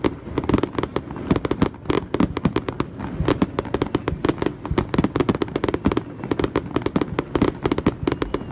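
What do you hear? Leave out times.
Aerial fireworks finale: a continuous barrage of shell bursts and crackling.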